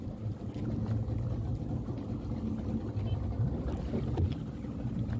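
Boat's outboard motor running steadily with a low hum. About four seconds in, an orange float dropped overboard splashes into the water.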